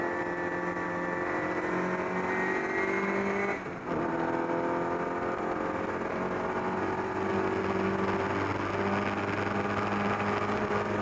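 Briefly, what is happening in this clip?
Austin Healey Sprite's BMC A-series four-cylinder engine pulling hard under racing load, heard from inside the cabin.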